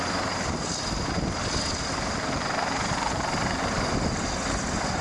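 Helicopter hovering, a steady rotor and engine drone.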